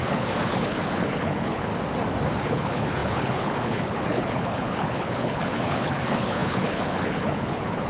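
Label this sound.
sea waves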